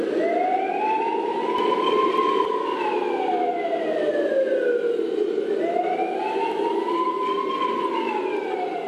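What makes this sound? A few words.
siren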